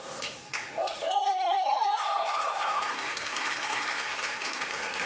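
Audience applauding, starting abruptly, with long shouted whoops rising over the clapping from about a second in.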